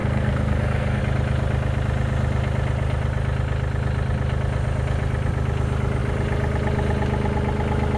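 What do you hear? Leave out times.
Komatsu WA20-2E wheel loader's 1,200 cc three-cylinder 3D78AE diesel idling steadily.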